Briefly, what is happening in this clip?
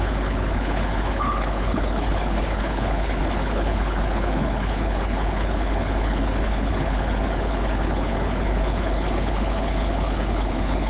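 Heavy truck-crane engine running steadily as a steady low mechanical drone.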